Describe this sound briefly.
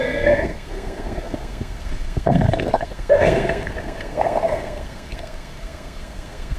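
Muffled underwater gurgling and sloshing of shallow water around a camera held just below the surface, with several louder swirling gushes.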